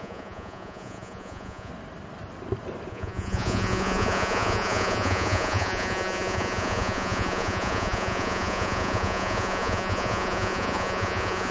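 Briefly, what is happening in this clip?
Unimog U 5000's 4.7-litre four-cylinder diesel engine pulling the truck slowly over the off-road course, its pitch slowly rising and falling with the throttle.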